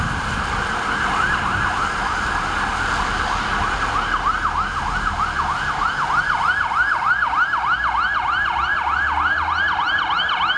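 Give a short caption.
Fire engine sirens.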